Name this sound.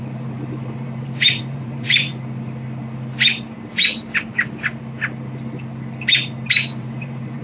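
songbird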